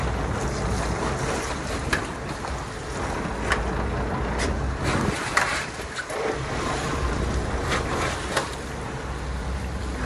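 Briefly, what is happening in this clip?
Boat engine running with a steady low rumble, wind buffeting the microphone, and a few sharp clicks and knocks scattered through.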